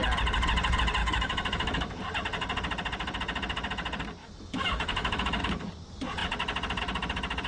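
Engine of a homemade 12-wheel amphibious ATV being cranked by its starter in repeated bursts of fast, even pulsing, with short breaks between attempts, and not starting.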